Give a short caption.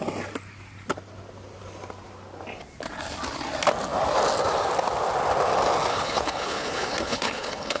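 Skateboard wheels rolling on concrete, broken by many sharp clacks of the board popping and landing across several runs.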